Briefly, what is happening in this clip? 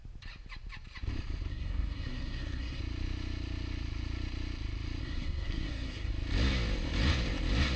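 Arctic Cat Z1 Turbo snowmobile's 1,056 cc turbocharged four-stroke engine being started.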